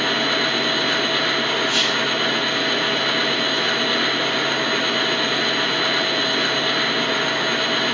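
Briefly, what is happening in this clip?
Sound-equipped N-scale VIA Rail F40PH-2D model locomotive standing still, its tiny onboard speaker playing a steady diesel idle.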